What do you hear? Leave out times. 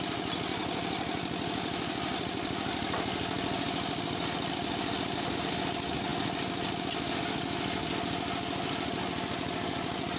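Single-cylinder diesel engine of a two-wheel walking tractor running under way, a fast, even beat of firing pulses.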